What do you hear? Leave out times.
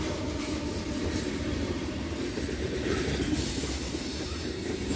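Freight cars rolling past at close range over bad rail: a continuous, loud rumble and clatter of steel wheels on the track.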